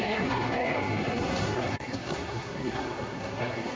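Indistinct voices and horses moving in an indoor arena with hoof sounds. About halfway through, the sound drops abruptly, and a few sharp knocks follow.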